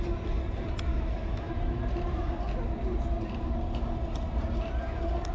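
Wind rumbling on the microphone over a steady droning hum, with faint crowd voices behind.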